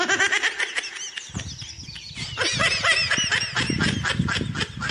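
A flock of small birds chirping loudly in rapid overlapping calls, pausing briefly about two seconds in and then starting up again.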